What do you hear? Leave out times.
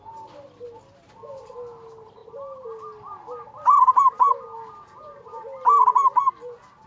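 Local zebra dove (perkutut) singing in full voice.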